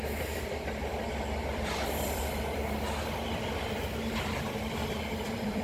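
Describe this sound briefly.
Freight train of open box wagons passing through a station.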